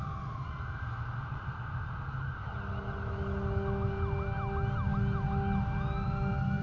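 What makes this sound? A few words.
siren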